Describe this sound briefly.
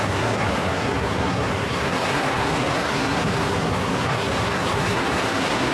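Ocean surf breaking on the shore.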